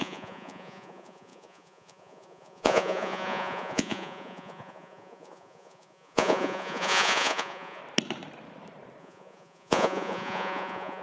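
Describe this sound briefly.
A "Whoop-ass! (100% Pure)" 500 gram consumer fireworks cake firing shot after shot.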